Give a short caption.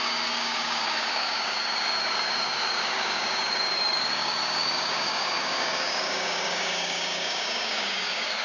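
International Harvester inline diesel engine, out of its tractor, running with its speed slowly rising and falling several times.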